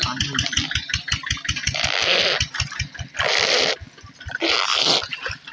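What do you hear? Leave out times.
Muddy pond water splashing and sloshing in four loud washes as a mosquito net is hauled through the shallows by wading people, over a steady, rapid low pulsing in the background.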